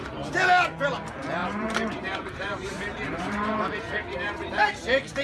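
Cattle mooing: several long, low moos one after another.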